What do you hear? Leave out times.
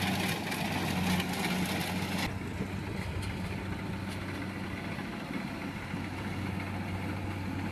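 Kubota DC70 rice combine harvester running in the field: a steady diesel engine drone.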